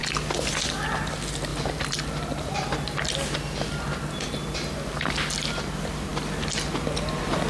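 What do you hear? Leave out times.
Close-up eating: chewing and biting on a mouthful of rice and fried greens, with many short, irregular wet mouth clicks and smacks. A steady low hum runs underneath.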